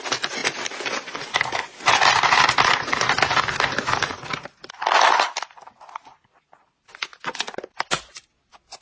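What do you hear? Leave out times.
Paper and foil treat packaging torn open and crinkled by hand. There are three long stretches of tearing and rustling with short pauses between them.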